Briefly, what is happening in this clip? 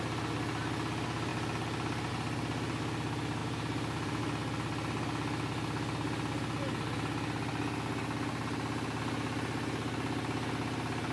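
Small stationary diesel engine running steadily under load, driving a rice milling machine as milled rice pours out.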